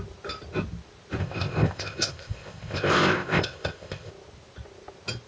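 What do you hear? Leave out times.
A small spanner tightening the nuts on the studs of a Land Rover Series 3 transfer box front output housing: about five short metallic rasps of the spanner turning the nuts, with small clinks of steel on steel between them.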